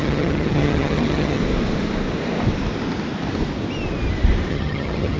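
Wind gusting on the microphone over a steady wash of sea surf, with a faint short high falling note about three and a half seconds in.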